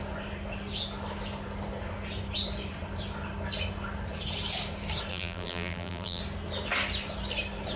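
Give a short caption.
Small birds chirping repeatedly over a low steady hum.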